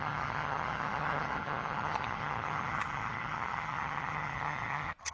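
Steady outdoor road-traffic noise with a couple of faint clicks. Near the end the sound cuts out for a moment, and an emergency-vehicle siren starts its falling wail.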